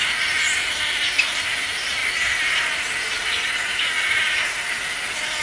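Dense, buzzy, insect-like calling of male blue manakins at their cooperative dance display. The chorus swells and fades in waves, with a short downward-sliding call right at the start and a brief click about a second in.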